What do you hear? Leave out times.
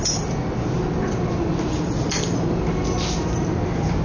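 Small metal bolts, nuts and washers clinking while being handled and assembled.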